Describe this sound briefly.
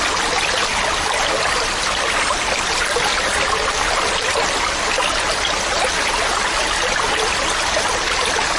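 Shallow stream flowing over low rocky cascades: a steady splashing rush of water.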